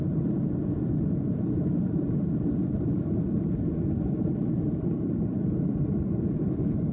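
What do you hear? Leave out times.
Boeing 737-800's CFM56-7B turbofan engines at takeoff thrust, heard from inside the cabin.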